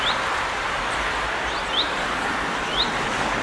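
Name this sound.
bird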